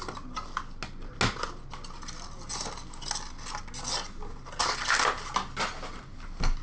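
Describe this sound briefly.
Hands opening a cardboard hockey card box: cardboard sliding and tearing, packaging rustling, and scattered sharp clicks as plastic card holders are picked up and set down.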